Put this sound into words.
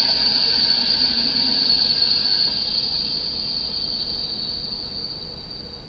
Sound effects > Vehicles
Train squeal
Train screeching past. Screeeee!
transportation, train, vehicle, engine, noise